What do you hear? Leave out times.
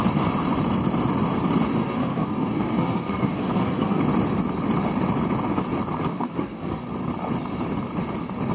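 Steady rush of wind and water from a boat under way at sea.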